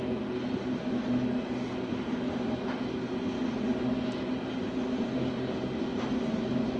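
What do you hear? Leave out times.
Loaded hopper cars of a Union Pacific aggregate train rolling past: a steady rumble and drone of steel wheels on rail, with a few sharp clicks.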